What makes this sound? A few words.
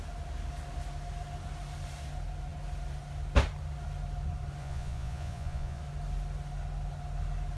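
boat engine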